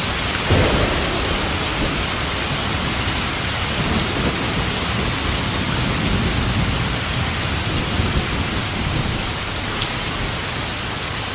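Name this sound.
thunderstorm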